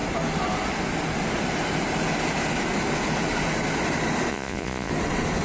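Electric train running along the tracks, a steady rumble and hiss of wheels on rail that grows a little louder toward the end.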